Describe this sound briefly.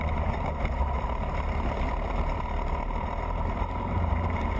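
Racing kart engine running at race pace, heard onboard, its revs rising and falling through the corners, over a heavy low rumble.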